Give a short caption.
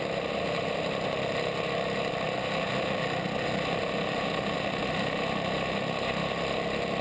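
Jr Sportsman champ kart's engine running steadily under racing load, heard from a camera mounted on the kart itself.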